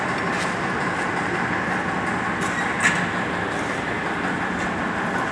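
Steady room hum with a few faint clicks and a light knock about two and a half seconds in, from the thin sheet-metal lid of the washing-machine drum being lifted and held open.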